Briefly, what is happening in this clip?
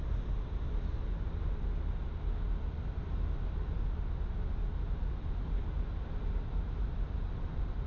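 Steady low rumble with a rushing hiss from a ferry under way at sea, even and unbroken throughout.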